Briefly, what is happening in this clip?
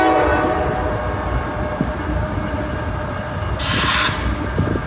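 Diesel freight locomotive's air horn blowing for a grade crossing as the train approaches.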